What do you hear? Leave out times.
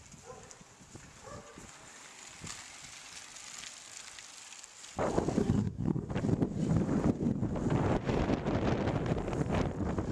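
Wind noise on the microphone of a camera carried on a moving road bike.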